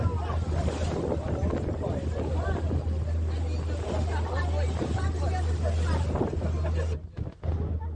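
Motor tour boat under way at speed: a steady low engine drone with water rushing and splashing along the hull, and wind buffeting the microphone. The sound drops briefly about seven seconds in.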